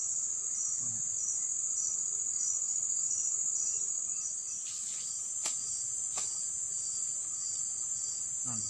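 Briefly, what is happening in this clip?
Steady high-pitched insect chorus.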